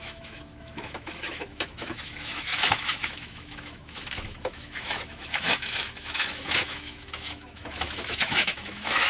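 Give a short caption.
White packaging wrap rustling and crinkling in irregular bursts, with small knocks of handling, as a boxed cutting machine is unwrapped.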